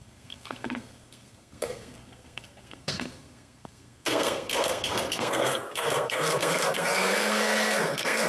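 A few light knocks, then a countertop blender switches on about halfway through and runs, churning a thick purée of guacamole with water, cilantro and green onion into avocado sauce. The motor's pitch wavers and rises near the end as the thick mixture moves around the blade.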